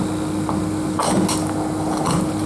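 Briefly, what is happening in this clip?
Deba knife cutting into a blue cornetfish just behind the head: a handful of short, irregular crunches and taps as the blade works through the flesh and bone and meets the plastic cutting board, over a steady low hum.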